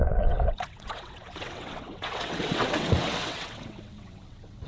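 Muffled underwater rumble for the first moment, then water splashing and sloshing at the surface, growing quieter near the end.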